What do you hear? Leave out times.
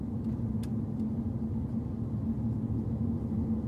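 Car engine running at a steady, unchanging speed with a constant hum, over low rumble.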